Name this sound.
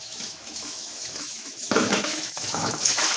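garden hose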